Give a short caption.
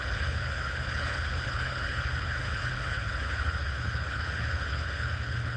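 Kitfox IV floatplane's engine and propeller running steadily as it flies low over the water, heard from a camera on the aircraft.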